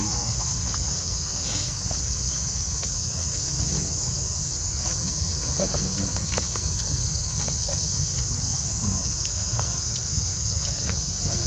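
Steady high-pitched shrilling of a forest insect chorus, with a low rumble underneath and a few faint ticks.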